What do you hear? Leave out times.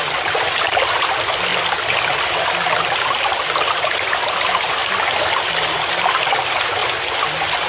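Running water of a stream, a steady, even rush with no breaks.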